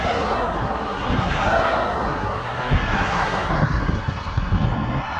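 Road traffic noise with a vehicle passing close by near the start, over a low, uneven rumble of wind on the microphone as the bike rides along.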